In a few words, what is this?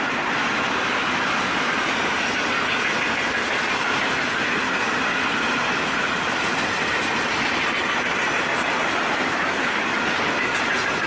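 freight train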